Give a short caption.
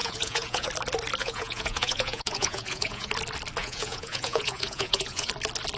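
Water fountain: water splashing and trickling steadily, with a busy patter of small drops.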